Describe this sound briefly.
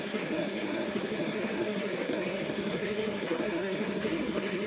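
Maruti 7.5 hp belt-driven piston air compressor on a 500-litre tank, its electric motor driving the finned V-type pump and running at a steady, even hum.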